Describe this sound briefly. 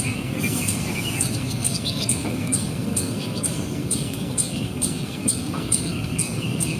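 Outdoor lakeside ambience: birds calling and singing now and then over a steady low background hum.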